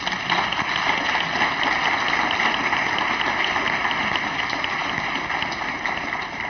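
Audience applauding, starting just after the start and tapering off slightly near the end.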